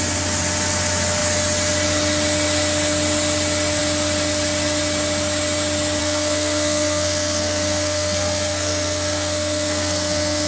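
DMG Mori DMU 125 monoBLOCK's HSK-63 spindle free-running at 18,000 RPM with no feed and no cut. It makes a steady whine over a low hum and an even hiss of air.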